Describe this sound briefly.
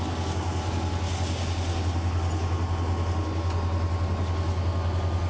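Diesel-electric freight locomotives (an SD40, a GT26 and a U20) running steadily as the train passes, a deep, even engine drone with rail noise over it. The SD40 is doing the pulling while the GT26 idles in neutral.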